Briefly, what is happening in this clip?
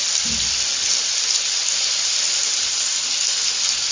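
Thin chicken breast slices sizzling steadily in butter and olive oil in a frying pan, with a few soft knocks as more slices are laid into the pan.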